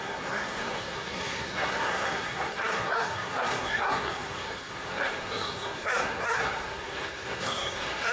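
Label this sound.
dog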